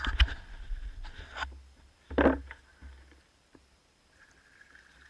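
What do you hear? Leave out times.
Knocks and scraping on a plastic fishing kayak, carried through the hull to the bow-mounted camera.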